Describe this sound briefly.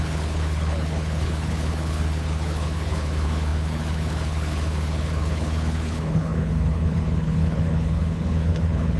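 Motorboat engine running at a steady speed while towing a water skier, a constant low drone with rushing wind and water noise over it at times.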